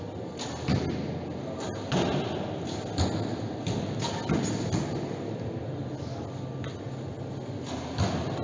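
Archers' bows being shot: several sharp string snaps and arrow thuds at irregular intervals, the loudest about two seconds in, over the steady background noise of a large hall.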